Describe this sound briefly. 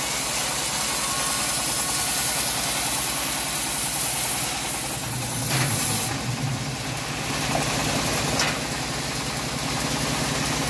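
Homemade band saw mill running steadily while its blade rips a teak plank lengthwise.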